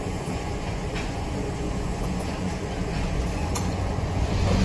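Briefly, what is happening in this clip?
An EMD GP38-2 diesel locomotive's 16-cylinder two-stroke engine rumbling, growing louder as it rolls closer.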